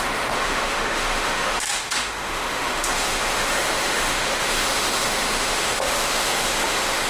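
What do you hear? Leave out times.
Egg sauce of scrambled egg, tomato and onion frying with a steady sizzle in a stainless steel pot, while a wooden spoon stirs it and knocks against the pot.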